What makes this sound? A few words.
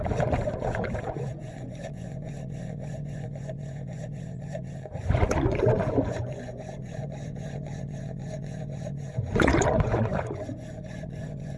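diver bubbles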